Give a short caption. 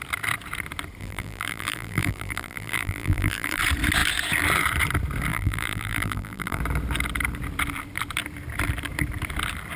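Underwater noise picked up through a submerged camera's housing: a muffled hiss of water with scattered sharp clicks and knocks. There are several louder rushing surges.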